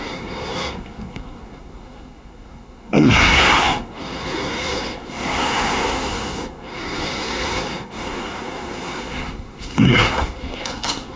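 A man breathing heavily close to a lapel microphone, in slow, even breaths, as he strains at a tyre-plug insertion tool stuck in the tyre. Two sudden, loud huffs of effort come about 3 seconds in and again about 10 seconds in.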